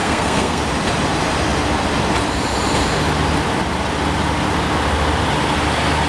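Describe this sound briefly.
Diesel railcar train pulling slowly into a station platform: its engines running and wheels rolling, getting louder as the cars draw alongside.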